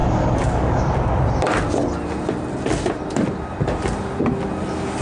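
A low steady rumble, then, from about two seconds in, a string of sharp wooden knocks and clatters as pine tongue-and-groove boards are handled and set against a van's wall framing.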